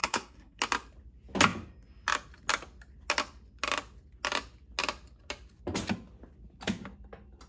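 Juki LU-2810A-7 walking-foot industrial lockstitch sewing machine cycling slowly with no fabric under the foot, its alternating presser feet and needle mechanism clacking in an even rhythm of just under two clicks a second.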